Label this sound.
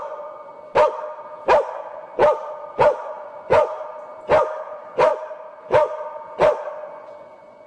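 dog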